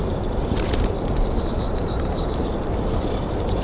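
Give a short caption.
Axial SCX10 III rock crawler's Hobbywing AXE540 brushless motor and gear drivetrain whining as it crawls slowly over dirt, with a steady low rumble underneath.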